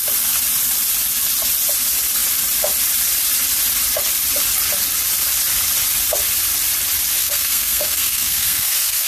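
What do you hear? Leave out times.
Sausage slices sizzling steadily in melted butter in a nonstick frying pan, with scattered small clicks as a wooden spoon turns them over.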